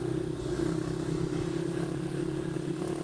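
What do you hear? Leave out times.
A 150 cc automatic ATV's horizontal motorcycle-type engine (a semi-automatic gearbox, not a CVT) running steadily as it cruises at low speed along a road. Other small motorcycle engines run close by.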